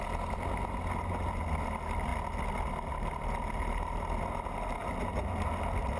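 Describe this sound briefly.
Racing go-kart engine running hard, heard close up from the kart itself.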